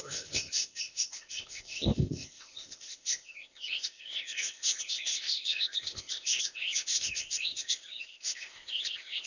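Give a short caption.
A flock of budgerigars chattering and warbling without a break, with wing flaps and short low thumps as birds move about in leafy branches.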